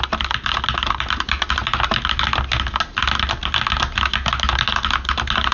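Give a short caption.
Fast continuous typing on a Keychron K14 mechanical keyboard with Gateron Red linear switches: a dense stream of keystroke clacks.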